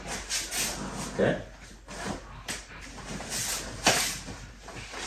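Soft shuffling steps and clothing rustle as a person moves across padded training mats, with a single sharp knock about four seconds in.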